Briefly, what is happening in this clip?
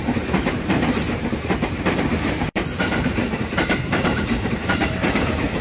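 JR 205 series electric commuter trains passing close by: a steady rumble with the wheels clacking over the rail joints.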